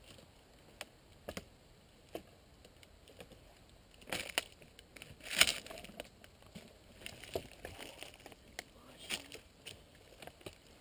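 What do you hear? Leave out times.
Footsteps over broken boards and debris.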